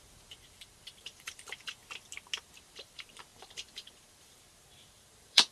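Plastic acrylic paint squeeze bottles clicking and knocking against each other as they are handled and picked from a rack: a run of small light clicks, about three or four a second, then one sharp, louder click near the end.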